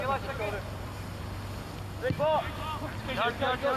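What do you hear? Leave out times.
Shouted calls from soccer players across the field.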